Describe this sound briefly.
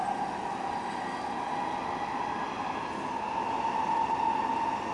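Hanshin 1000 series electric train running at speed, heard from inside the car.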